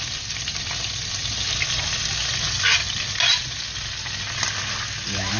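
Minced garlic sizzling in hot butter and oil in a stainless steel pan as it is stirred, with two sharp scrapes of the metal utensil against the pan about two and a half seconds in.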